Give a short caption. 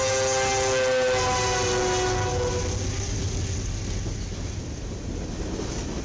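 Diesel freight locomotive's air horn sounding one long blast, rising in loudness as it nears and dropping in pitch as it passes.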